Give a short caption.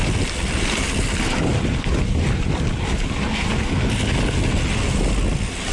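Wind buffeting an action camera's microphone during a fast mountain bike descent, with the tyres running over a dirt singletrack. It is a steady, heavy rush, loudest in the low end.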